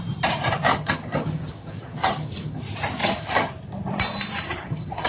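Irregular clicks and knocks of hands working metal parts in a rice mill's equipment box, over a low steady hum, with a brief high scraping squeak about four seconds in.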